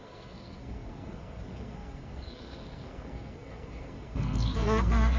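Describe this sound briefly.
A few faint high chirps over a quiet background.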